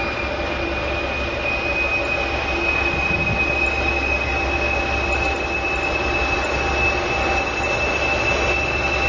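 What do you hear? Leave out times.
BR232 diesel locomotive with a Kolomna V16 engine accelerating past under load, hauling a train of open coal wagons. Its engine runs with a high whine that slowly rises in pitch.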